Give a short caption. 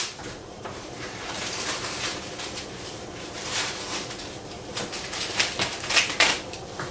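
Kitchen sounds: scattered clinks and knocks of dishes and utensils.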